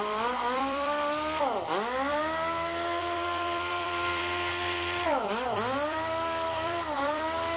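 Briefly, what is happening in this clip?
Dual-action (DA) sander with a 180-grit disc sanding a car door, feather-edging around sanded dents.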